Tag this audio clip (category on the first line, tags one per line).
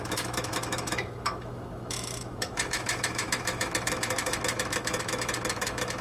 Sound effects > Objects / House appliances
heat
kitchen
metal
range
stove
stovetop
stress